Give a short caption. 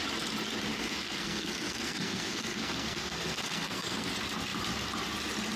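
Märklin H0 TGV Duplex model train running past on metal track: a steady rolling hiss and rumble with faint clicks from the wheels.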